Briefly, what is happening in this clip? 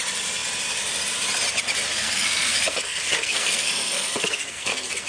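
Radio-controlled monster trucks racing, their electric motors whining and rising and falling in pitch, with several sharp knocks as the trucks hit and land off the ramps.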